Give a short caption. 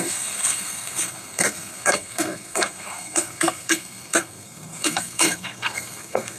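A metal spatula scraping and clacking against a steel wok in quick, irregular strokes as minced beef is stir-fried dry, over a steady sizzle.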